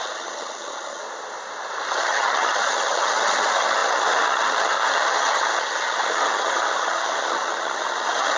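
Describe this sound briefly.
Small waves breaking and washing up a sandy beach.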